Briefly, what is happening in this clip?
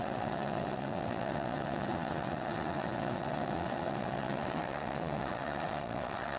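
Scania R620's 16-litre V8 diesel running at a steady idle.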